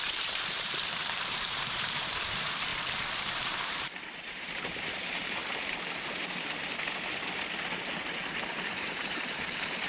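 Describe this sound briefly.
Small spring cascade splashing over mossy rock into a shallow pool: a loud, steady rushing splash.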